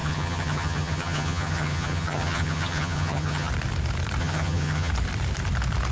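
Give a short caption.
Heavy rain falling steadily on foliage and the ground, an even hiss of rain with scattered sharp drop ticks.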